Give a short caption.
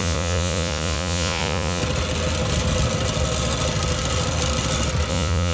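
Small long-tail boat engine running steadily, an even mechanical drone that holds without change.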